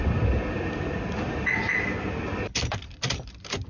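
Car key with its key ring going into the ignition: a quick run of sharp metallic clicks and jangles. Before it come low footfalls going down concrete stairs and a short beep a little after one and a half seconds in.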